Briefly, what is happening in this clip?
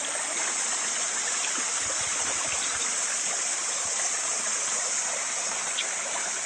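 Shallow stream flowing over rocks: a steady rush of running water.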